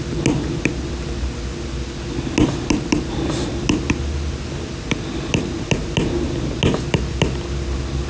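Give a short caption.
Stylus tapping and clicking on an iPad's glass screen during handwriting.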